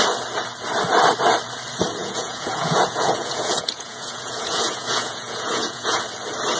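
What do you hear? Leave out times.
Liquid pine cleaner poured from two bottles, splashing onto foam sponges.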